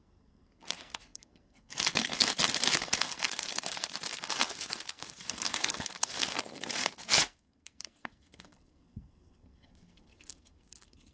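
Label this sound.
paper bag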